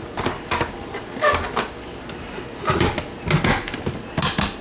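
Hard plastic parts of an Aukey Home ice cream maker clicking and knocking as the lid with its motor head and paddle is fitted onto the freezer bowl: a scattered series of short, sharp clicks, more of them in the second half.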